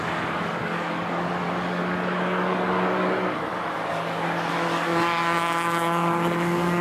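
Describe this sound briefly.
Race car engines pulling hard at high revs as the cars climb, with several gear changes heard as sudden drops in pitch.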